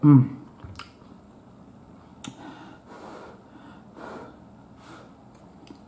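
A person blowing and breathing in short puffs on a forkful of hot roasted potato. About half a second in there is a brief hummed "mm", the loudest sound, and two sharp little clicks follow.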